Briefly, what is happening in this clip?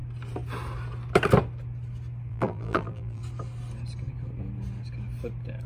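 Pine floor boards handled on a wooden workbench: several sharp wooden knocks.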